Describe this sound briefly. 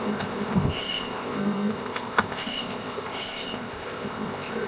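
Honey bees buzzing over an open hive in a steady, even hum.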